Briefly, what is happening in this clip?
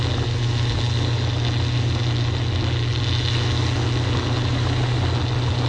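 Rotax 912 UL flat-four engine and pusher propeller of a Kolb Mark III light aircraft running steadily in flight: a loud, even low drone that holds without change.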